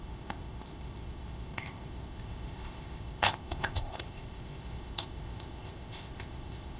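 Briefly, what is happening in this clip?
Small tools scraping and picking pressed eyeshadow out of a plastic compact: faint scratchy scrapes and light ticks.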